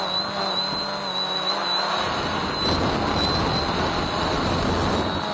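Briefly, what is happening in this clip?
Voyager 3 drone's electric motors and propellers, heard through its onboard camera: a continuous buzzing whine whose pitch drifts up and down as the throttle changes, over a rushing noise, with a thin high steady tone.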